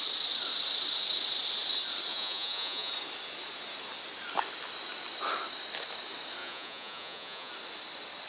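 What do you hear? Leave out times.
Rainforest insect chorus.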